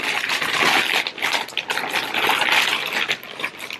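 Clear plastic garment packaging bag crinkling and rustling as it is handled and opened, an irregular crackle.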